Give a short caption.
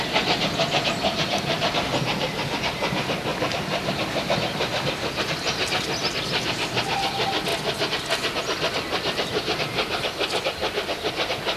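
Rebuilt Bulleid Battle of Britain class 4-6-2 steam locomotive no. 34053 moving slowly past close by, with steam hissing from its cylinders.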